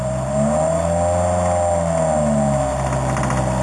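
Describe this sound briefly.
A vehicle engine running at a steady pitch.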